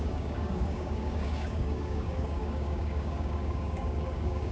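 Steady low rumble with a faint hiss, the background hum of a cruise ship's open deck, with no distinct events.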